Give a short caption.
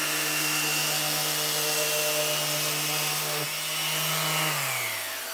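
An electric motor runs steadily at an even pitch.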